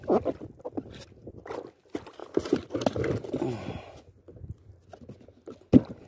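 Choppy water splashing against a kayak's hull in uneven bursts, then four sharp knocks on the kayak near the end.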